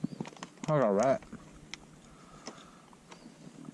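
A person's short wavering hum about a second in. Around it are small clicks and taps from handling fishing tackle and lure packaging.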